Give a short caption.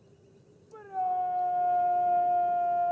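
Parade drill commands shouted as long drawn-out calls held on one steady pitch.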